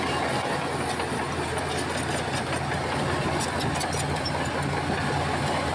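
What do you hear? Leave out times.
Heavy diesel engines of earthmoving machinery running steadily under load.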